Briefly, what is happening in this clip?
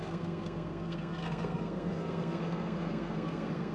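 Hitachi 150 excavator's diesel engine running steadily while the final drive slowly turns the split steel track off the sprocket, with a few faint knocks.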